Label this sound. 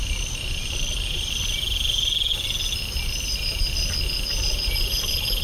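cricket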